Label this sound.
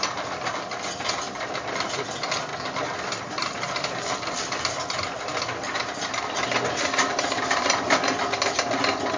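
pellet mill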